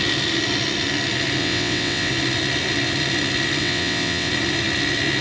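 Ideal Mexico HE30 gas boiler running with the burner lit: its combustion fan, a bit noisy, gives a steady whirring rush with a constant high whine.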